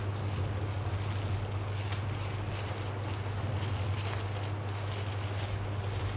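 Thin plastic packet crinkling and rustling as it is pulled open by hand, over a steady low hum.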